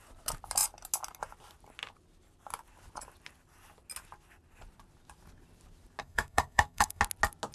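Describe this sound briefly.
Steel tire lever clinking and scraping against a scooter's steel wheel rim as the old tire is pried off: a string of sharp metallic clinks and knocks, some ringing briefly.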